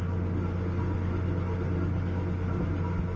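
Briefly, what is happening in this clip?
Engines of the cargo-passenger ship Azeria Maru running under way, a steady low drone.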